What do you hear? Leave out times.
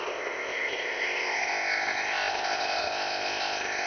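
A Chinese-made copy of a Stihl 070 two-stroke chainsaw ripping a log of ulin (Borneo ironwood) lengthwise into boards. It runs hard under load, its pitch wavering as the bar is pushed along the cut.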